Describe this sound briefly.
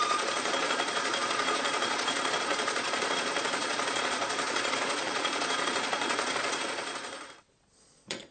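Metal lathe running with noisy gears while its cutting tool feeds into the spinning metal part, a loud steady mechanical din with a few thin high tones.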